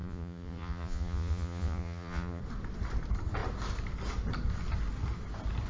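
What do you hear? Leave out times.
Laptop keyboard typing: quick, irregular key clicks from several people at once, over a low steady room rumble.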